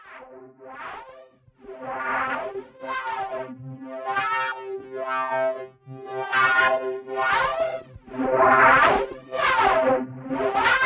Wobbling Computer Sounds
A wobbly sci-fi soundscape. I hope you like it!
If you want, you can always buy me a coffee. Thanks!
ambiance, atmosphere, noise, soundscape